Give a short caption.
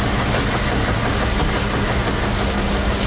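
Steady low rumble and hum of running laundromat washing machines.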